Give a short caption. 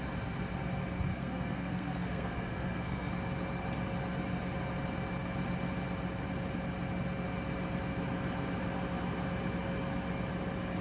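Turntable ladder fire truck running its engine to power the ladder.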